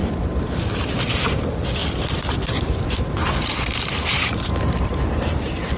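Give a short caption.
Pages of a handmade paper journal being turned and handled: paper rustling and crinkling in short, irregular rustles.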